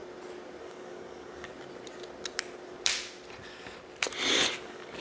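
Small plastic clicks and brief rustles of LEGO pieces being handled and pressed together, over a faint steady hum.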